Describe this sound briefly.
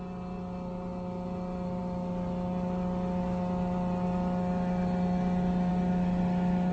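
Truckmount carpet-cleaning unit running steadily through an upholstery extraction tool as it passes over a couch cushion: a loud, even machine hum that slowly swells.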